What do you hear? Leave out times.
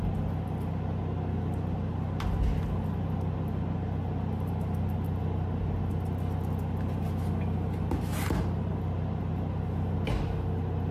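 Steady low hum of kitchen background, with faint scattered clicks and light knocks of utensils against dishes while chicken is served; a sharper double knock comes late on.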